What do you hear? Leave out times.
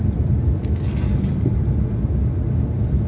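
Cabin noise of a Boeing 787-9 landing, heard from a seat over the wing: a steady low rumble of its GEnx engines, airflow and the airframe.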